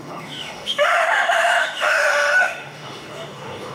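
A rooster crowing once, starting about a second in and lasting under two seconds, in two parts with a short break between them.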